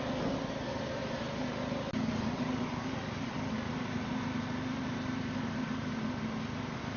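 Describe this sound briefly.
Engines running steadily at a concrete pour: the small petrol engines of poker vibrators and the concrete pump.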